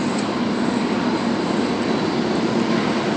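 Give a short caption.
New York City subway N train pulling into the station.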